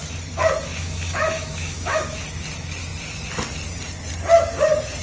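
A dog barking in short, high yaps, about seven times: a quick run in the first two seconds, then two louder ones a little past four seconds. A faint steady hiss of an aerosol spray can runs underneath.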